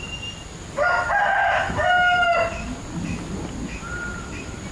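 A rooster crowing once, starting about a second in and lasting just under two seconds, over faint chirps that repeat about twice a second.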